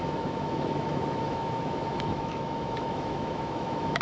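A steady whirring background with a constant high whine, and a quick rattle of small plastic clicks near the end as the backup camera is worked free of its plastic brake-light housing.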